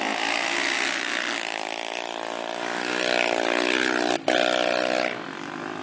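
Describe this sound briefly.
Car engine being driven hard, revving up and falling back again and again, its pitch rising and dropping with each throttle and gear change.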